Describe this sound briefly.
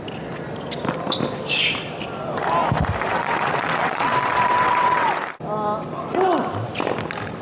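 Tennis rally on a hard court.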